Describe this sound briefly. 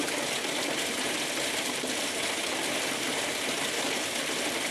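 Hail mixed with rain drumming steadily on a corrugated roof and the garden, a dense clatter of countless small impacts.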